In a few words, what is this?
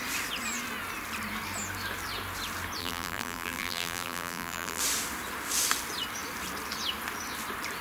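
bird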